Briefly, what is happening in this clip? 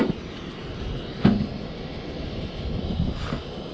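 Propane-fed soldering iron's burner hissing steadily while tin solder is run along a zinc gutter seam, with a few sharp clicks of the iron and solder stick against the zinc.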